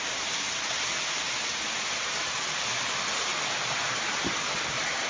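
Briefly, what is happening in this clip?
Toy electric trains running on their track.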